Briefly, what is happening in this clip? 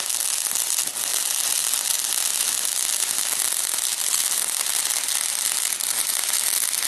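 Stick-welding arc crackling and sputtering steadily, run on AC from a 115 V MIG 130 flux-core welder converted to stick with a stinger lead.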